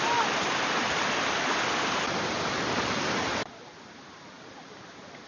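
Rushing water of a small waterfall pouring over rocks into a pool, a steady noise that drops suddenly to a faint hiss about three and a half seconds in.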